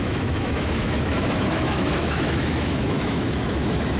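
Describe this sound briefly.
A BNSF ES44C4 diesel-electric locomotive.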